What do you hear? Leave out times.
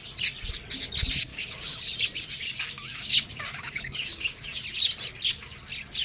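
A flock of budgerigars chattering without pause: a dense, steady mass of overlapping chirps and warbles.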